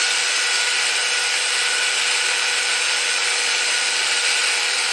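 Handheld electric power sander with a round sanding pad running steadily, smoothing the parted-off top of a small wooden bell ornament: a steady motor whine over the noise of the pad on the wood.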